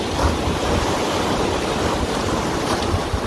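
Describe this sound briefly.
Small waves washing and breaking against shoreline rocks, swelling and easing, with wind buffeting the microphone as a low rumble.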